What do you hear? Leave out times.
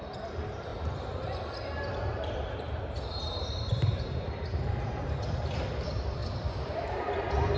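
A basketball dribbled and bouncing on a hardwood gym floor during play, with brief high squeaks from shoes on the court, all echoing in a large hall.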